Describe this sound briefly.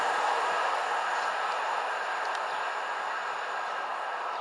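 Passenger train passing close at speed.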